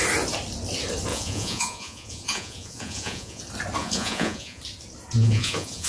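Chopsticks and spoons clicking and scraping against bowls and a metal tray as two people eat, over a steady hiss. A dull thump sounds about two thirds of the way in, the loudest moment.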